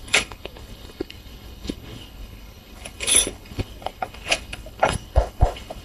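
Small metal outboard-motor parts and tools clinking and knocking on a steel bench as they are handled, with a brief scrape midway and two sharp knocks in quick succession near the end.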